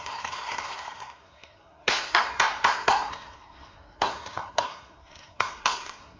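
Plastic toy helicopter handled in cloth-gloved hands. A rustling rub lasts about two seconds, then comes a quick series of sharp plastic clicks and knocks as the toy is turned over.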